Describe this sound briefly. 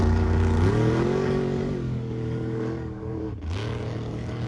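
Mega truck engines revving hard, the pitch sweeping up and down in several runs.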